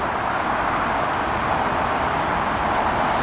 Corner of Holly and Railroad, Bellingham, WA, USA - Passersby
First installment of my project to document the sounds of Bellingham.
This is right at the hub of downtown Bellingham. just passersby.